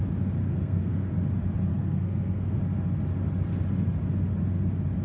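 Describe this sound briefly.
Steady drone of a jet airliner in flight, heard inside the cabin: a deep engine and airflow rumble with a faint steady whine over it.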